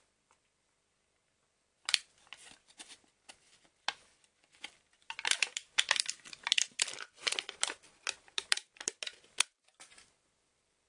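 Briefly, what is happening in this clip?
Foil lid of a plastic dessert cup crinkling and tearing as it is peeled off and crumpled.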